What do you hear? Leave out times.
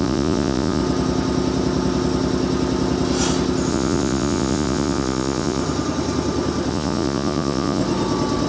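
JR 415 series electric multiple unit standing at a platform, its on-board equipment giving a steady hum with several held tones.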